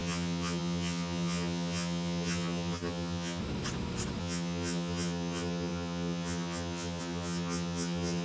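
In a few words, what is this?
ratchet wrench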